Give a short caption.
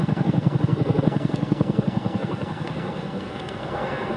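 Boeing CH-47 Chinook tandem-rotor helicopter flying low overhead, its two rotors beating in a rapid, steady pulse.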